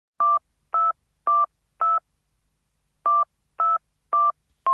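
Touch-tone telephone keypad beeps dialing a number: four quick dual-tone beeps, a pause of about a second, then four more.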